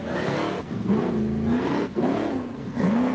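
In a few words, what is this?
buggy engine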